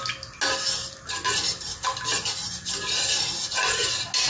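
Steel spoon stirring a thin coconut-milk and jaggery mixture in a stainless steel pot, in soft irregular scrapes against the pot, with one louder clink near the end.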